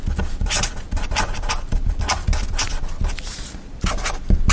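Marker pen writing on a white surface: a quick run of short scratchy strokes, the loudest near the end.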